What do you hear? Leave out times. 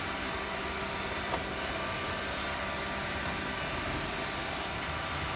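Roomba robot vacuum running, heard from a phone riding on top of it: a steady motor-and-fan whir with several constant whining tones, and a few faint ticks.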